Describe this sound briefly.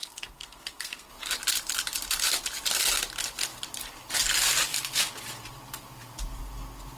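Trading-card pack wrappers being torn open and crinkled by hand: irregular crackling with several sharper rips scattered throughout.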